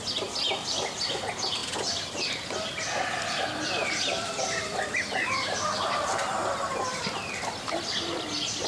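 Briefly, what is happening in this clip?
A flock of European bee-eaters calling, with many short rolling chirps overlapping throughout.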